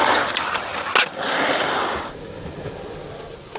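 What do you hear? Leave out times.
Skateboard wheels rolling on concrete.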